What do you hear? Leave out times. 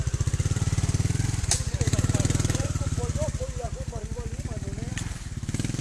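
Trials motorcycle engine running steadily at low revs.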